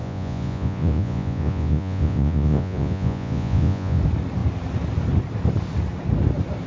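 Wind buffeting the microphone on a boat under way, over a steady engine drone and the rush of the boat's wake. The rumble is loud and gusty throughout.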